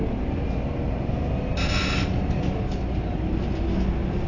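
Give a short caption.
Irisbus Citelis 12 city bus standing with its engine idling: a steady low rumble.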